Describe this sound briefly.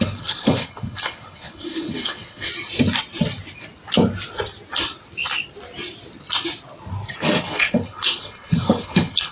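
Close mouth sounds of eating rice and fish curry by hand: chewing and lip smacking, heard as many sharp wet clicks. Birds chirp faintly in the background at several points.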